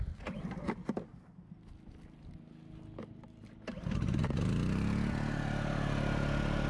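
A few handling knocks and clicks, then a small portable inverter generator is pull-started about three and a half seconds in: its engine catches, rises in pitch briefly and settles into a steady run.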